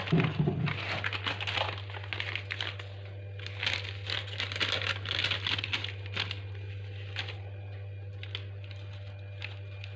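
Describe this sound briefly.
Plastic packet crinkling and rustling in irregular bursts.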